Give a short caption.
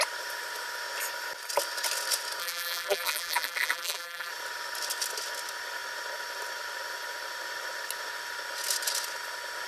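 Scattered light clicks and taps from handling an opened drone battery pack, over a steady hum.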